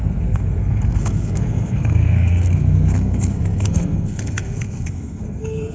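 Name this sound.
packaging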